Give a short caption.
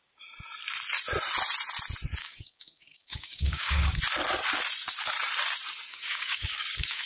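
Dry leaves and twigs crackling and rustling as someone moves through forest undergrowth.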